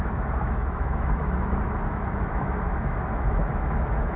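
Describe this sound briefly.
Kenworth W900 semi-truck with a reefer trailer running at highway speed alongside, its diesel engine and tyres giving a steady low rumble mixed with road and wind noise.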